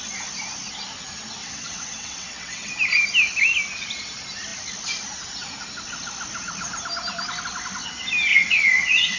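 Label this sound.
birds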